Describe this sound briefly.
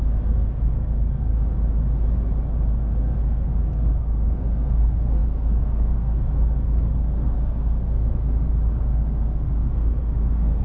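DAF truck's diesel engine and tyre noise, a steady low drone heard inside the cab while cruising.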